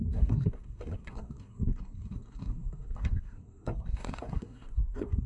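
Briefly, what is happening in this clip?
Wind rumble on the microphone aboard a small fishing boat, broken by many short knocks and taps, with a thin steady high whine.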